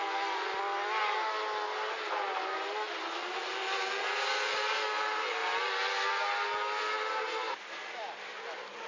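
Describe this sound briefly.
Several rallycross buggy engines racing together, their overlapping notes revving up and down through a corner.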